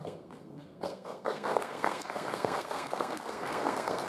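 Audience applauding, starting about a second in and building quickly to steady clapping.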